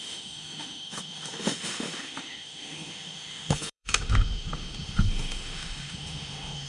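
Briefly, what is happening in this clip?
Steady high-pitched insect trill, with scattered sharp clicks and pops from a small wood campfire crackling.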